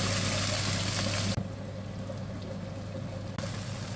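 Frying sizzle in a wok: blended chili paste hissing loudly as it hits hot oil. About one and a half seconds in, the sizzle drops suddenly to a quieter frying sound of chicken pieces cooking in the sambal as they are stirred.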